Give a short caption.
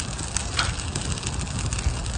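Small kindling fire of birch bark and thin sticks crackling as it catches, with scattered sharp pops and small twig snaps.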